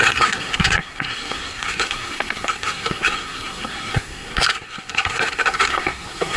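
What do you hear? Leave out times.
Mountain bike descending fast over a rocky dirt trail: a continuous rush of tyre and wind noise, broken by frequent irregular sharp clatters and knocks as the bike hits bumps and rocks.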